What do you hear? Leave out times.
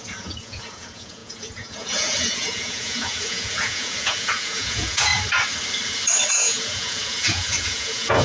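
Water running from a flexible-hose kitchen tap into a stainless steel sink while dishes and cutlery are washed.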